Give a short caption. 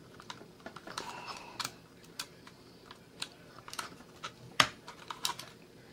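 Razor blade cutting and prying at melted plastic rivet studs on a toy RC car's plastic body and bumper: irregular small clicks and scrapes of blade on plastic, with a few louder snaps.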